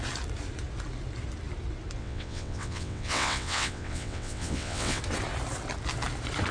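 Velcro straps on a dog's backpack being pulled open: two short ripping sounds about three seconds in, the second one briefer, amid faint rustling of fabric.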